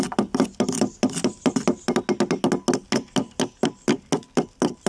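Small metal-headed hammers and a chisel from a fossil-dig kit tapping on a plaster excavation block. Quick, uneven strikes from two people working at once, several a second.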